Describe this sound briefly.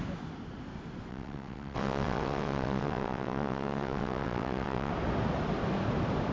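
Sea surf on a beach with wind buffeting the microphone.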